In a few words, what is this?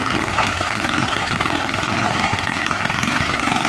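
lawn tractor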